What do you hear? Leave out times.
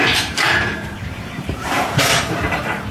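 Engine stand turning the engine and transmission over, giving off metallic clicks and squeaks. A few clicks and a louder knock come first.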